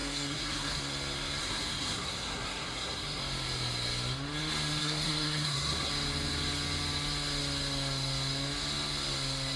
refrath, steinbreche, strassenbau
bauarbeiter und maschine zum durchsägen des strassenasphalts, morgens
soundmap nrw - social ambiences - sound in public spaces - in & outdoor nearfield recordings